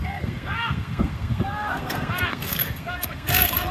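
Short shouted calls from players on the soccer field, heard at a distance over a low outdoor rumble.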